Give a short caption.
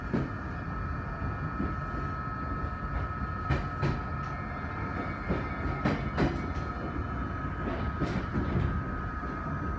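Tokyo Metro 03 series train running at speed, heard from inside the car: the steady whine of its chopper control, the 'violin chopper', over motor and wheel rumble with scattered rail-joint clicks.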